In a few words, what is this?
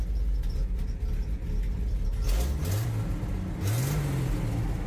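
truck engine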